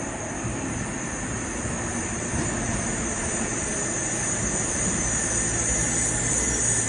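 Yokohama Municipal Subway Blue Line 3000R-type train with Mitsubishi IGBT-VVVF traction control, approaching the platform through the tunnel. Its steady rumble grows louder as it nears, with a rising high hiss near the end.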